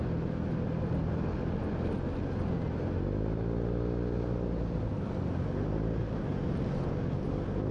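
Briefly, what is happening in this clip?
SYM Jet 4 scooter's single-cylinder engine running steadily under way, with wind and road noise rushing over the microphone. Several times the engine pitch swells up and falls back as the throttle is opened and eased.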